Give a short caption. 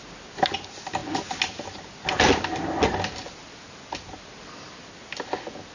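Handling noise from the camera being picked up and moved.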